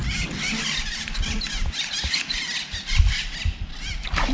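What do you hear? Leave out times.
Birds chirping and calling without a break, many small quick chirps.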